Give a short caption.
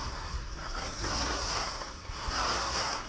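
Skis scraping and hissing over packed snow in a rhythm of turns.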